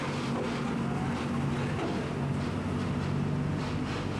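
Diesel tractor unit pulling a flatbed semi-trailer loaded with steel plates, driving past with a steady engine note and tyre noise, moving away near the end.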